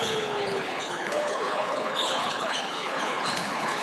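Gym noise during a basketball game: crowd chatter and shouts in a large hall, with scattered sharp squeaks and knocks from play on the hardwood court. A drawn-out falling call fades out about a second in.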